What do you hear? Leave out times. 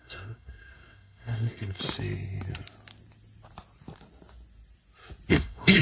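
A man's quiet, indistinct speech inside a car cabin.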